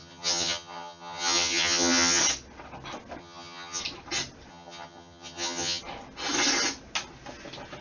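A person slurping flat glass noodles from a bowl of spicy braised chicken: several hissing slurps, the longest about one and a half seconds in, with quieter gaps between.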